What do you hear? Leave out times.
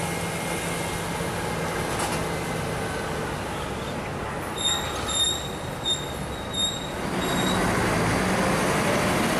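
Mercedes-Benz O405 city bus with a Volgren body pulling away. Its six-cylinder diesel engine runs steadily.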